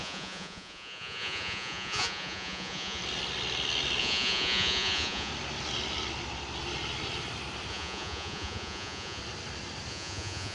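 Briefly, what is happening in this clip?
Highway traffic with heavy trucks passing.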